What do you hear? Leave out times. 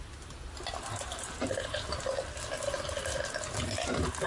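Hand-cranked cast-metal meat grinder turning as it grinds dried dates.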